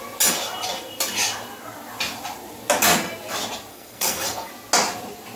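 A long metal spatula scraping and knocking against a black kadai while stirring, with sharp metal clinks at irregular intervals about a second apart.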